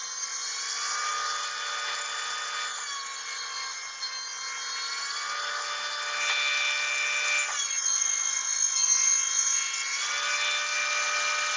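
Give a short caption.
Benchtop thickness planer cutting a wooden board: a steady, high motor whine over the cutterhead noise.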